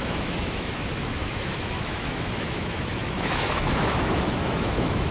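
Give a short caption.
Heavy, steady rain with thunder rumbling underneath.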